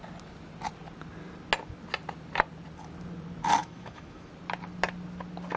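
Scattered metal clicks and clinks of a chainsaw scrench's socket working on the bar nuts of a Stihl chainsaw as they are tightened, about eight in all, the loudest a little before the midpoint. A faint steady hum lies under them.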